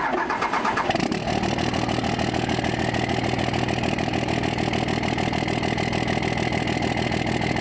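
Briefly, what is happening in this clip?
Diesel pickup truck engine running loudly at a steady idle at the exhaust.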